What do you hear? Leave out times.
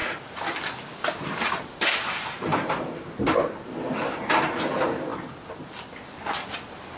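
Open-ended steel spanner working the nuts and bolts of a lathe faceplate setup: irregular metal clinks, taps and short scrapes.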